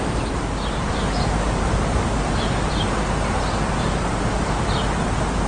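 Small birds chirping in short, high-pitched notes every half second to a second, over a faint steady outdoor background noise.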